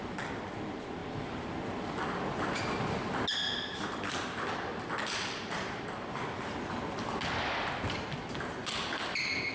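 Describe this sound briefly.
Table tennis ball clicking off the bats and bouncing on the table in repeated short rallies, with voices talking in the background.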